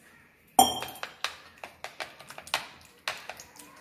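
A sharp metal clink with a short ring about a second in, then a metal spoon tapping and clicking irregularly against a bowl as a raw egg mixture with onion and tomato is beaten.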